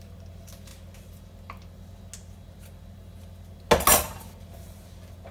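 Two quick clattering knocks of kitchenware a little after three and a half seconds in, over a low steady hum.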